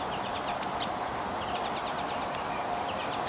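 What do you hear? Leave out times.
Small songbirds twittering at a seed feeder.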